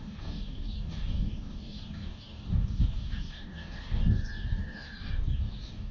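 Birds calling in the background: many short chirps throughout, with one drawn-out call about halfway through, over a low rumble.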